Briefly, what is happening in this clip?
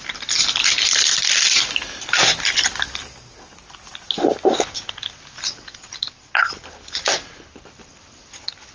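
Small puck-shaped container being handled and opened.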